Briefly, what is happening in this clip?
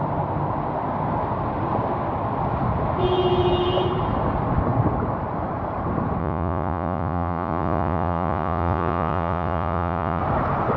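Cars wading through deep floodwater: engines running under the steady slosh and rush of water, with wind noise on the microphone.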